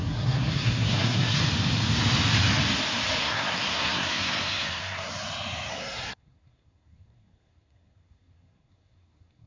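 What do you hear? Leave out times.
Jet engines of a widebody twin airliner, the Lufthansa Airbus A350-900, on the runway.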